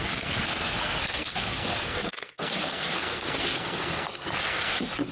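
Waves sloshing against a rocky shore and the side of a small boat, with wind buffeting the microphone. The sound drops out briefly about two seconds in.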